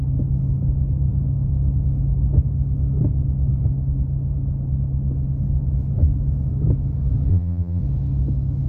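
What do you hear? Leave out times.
Ford Ranger Wildtrak pickup on the move, its engine and road rumble running together.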